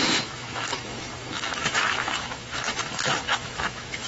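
A plastic fork scraping and digging through animal-style fries in a paper tray, the paper crinkling in a few short, faint rustles.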